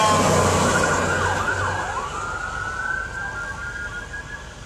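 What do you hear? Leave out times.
Emergency vehicle siren.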